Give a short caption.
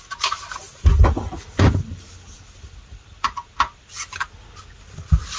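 Hands and a screwdriver working at a monitor's sheet-metal chassis and power supply board: scattered metal clicks and clinks, with a few dull knocks.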